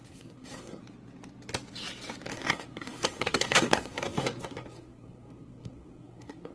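Plastic packaging crinkling and rustling in a run of quick crackles for about four seconds, then two faint clicks. The packaging holds plastic 1 oz bar cases being unwrapped.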